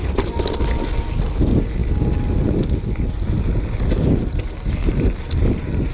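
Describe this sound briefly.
Wind buffeting an action camera's microphone on a mountain bike's handlebars, mixed with the rattle and frequent knocks of the bike riding fast over rough dirt singletrack.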